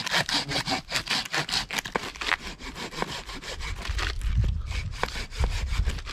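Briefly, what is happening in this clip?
Hand saw cutting through wood, a continuous run of rasping strokes.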